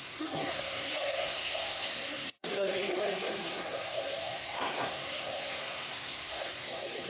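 Food sizzling in hot oil in a frying pan, a steady hiss, with two sharp utensil clacks about four and a half seconds in and near the end. The sound cuts out completely for a moment about two and a half seconds in.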